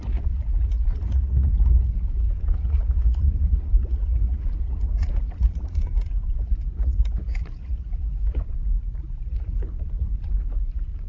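Wind rumbling on the microphone over choppy water lapping at a boat, with scattered light clicks.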